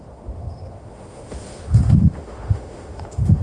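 Rustling and a few dull low thumps from a golfer moving about and setting a ball on an artificial-turf hitting mat, the strongest thump about halfway through and another near the end.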